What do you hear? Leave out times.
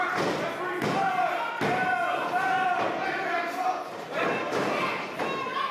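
Wrestlers' bodies hitting the canvas of a wrestling ring.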